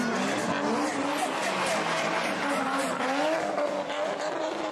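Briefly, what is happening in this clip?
Drift cars sliding through a tight bend one after another, engines revved hard with the pitch rising and falling as the throttle is worked, over tyre squeal and skidding.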